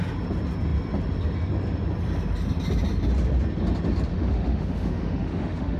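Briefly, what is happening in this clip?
Freight train of tank cars rolling past at close range: a steady rumble of wheels on rail with a clickety-clack over the joints, and a few brief higher-pitched screeches.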